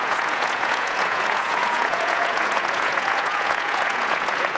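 Arena crowd applauding steadily.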